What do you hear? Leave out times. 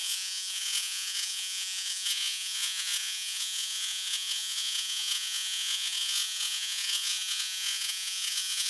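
Slicker brush raking through a dog's matted curly coat, a steady scratchy rubbing, over a continuous machine hiss with a thin steady whine.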